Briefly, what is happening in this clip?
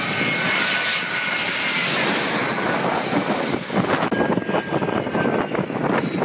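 Jet airliners on low final approach passing close overhead, engines running with a loud rumble and a high whine. The sound breaks off and changes abruptly several times as one approach gives way to another.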